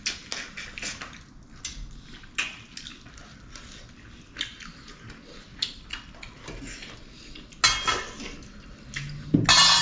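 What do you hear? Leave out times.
Spoons and dishes clinking and tapping lightly and irregularly.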